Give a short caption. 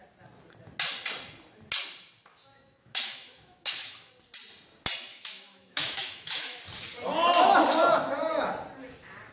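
Steel training swords and daggers clashing in a sparring bout: sharp, irregular metallic clacks with a brief ring, sometimes two or three in quick succession, scattered throughout.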